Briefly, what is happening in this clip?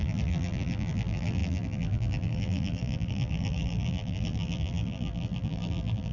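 Supercharged big-block V8 of a 1969 Corvette running at low speed, a loud, choppy exhaust rumble of rapid, even pulses.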